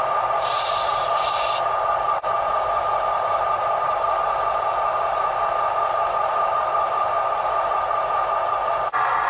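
HO-scale model diesel locomotives running: a steady mechanical drone with a constant hum, and two short hisses about half a second in. The sound drops out briefly twice.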